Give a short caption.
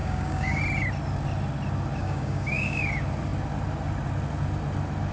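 Tractors puddling a flooded paddy field at a distance, their engines a steady low drone.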